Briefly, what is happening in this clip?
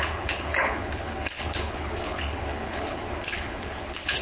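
Mustard seeds sizzling in hot coconut oil in a pan and beginning to splutter: scattered, irregular small pops and crackles.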